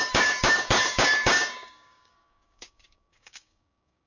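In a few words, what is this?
pistol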